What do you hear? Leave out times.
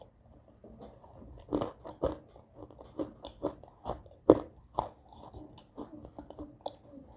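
Close-up biting and chewing of a dry, crumbly clay mix: a dense, irregular run of crisp crunches, with a few much louder bites.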